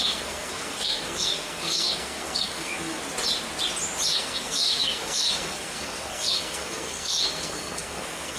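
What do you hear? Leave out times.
Steady rain falling.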